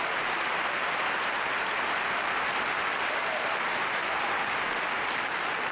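Arena crowd applauding steadily.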